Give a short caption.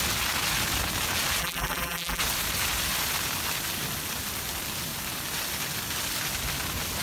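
Steady hiss of rain with wind gusting on the microphone, over a wood campfire crackling.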